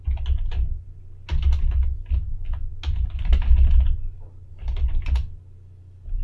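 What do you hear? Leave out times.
Typing on a computer keyboard in about five quick runs of keystrokes with short pauses between them.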